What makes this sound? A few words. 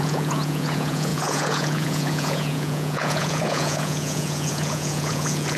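fish splashing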